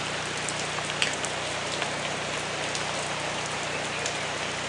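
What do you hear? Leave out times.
Steady rain falling on paving and leaves, with many sharp, close drips.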